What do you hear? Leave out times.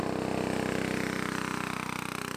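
Rally go-kart's stage-one Predator single-cylinder small engine running as the kart drives laps, heard from the edge of the track.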